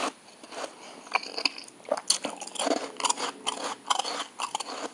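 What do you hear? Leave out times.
A person chewing mouthfuls of soft, powdery blender ice: crunching in clusters of fine crackles.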